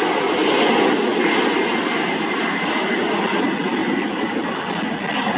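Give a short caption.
Boeing 767's twin jet engines running as the freighter rolls along the runway: a loud, steady rushing jet noise with a faint whine running through it.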